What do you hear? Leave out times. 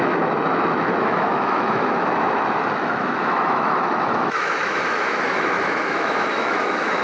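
Jet airliner landing.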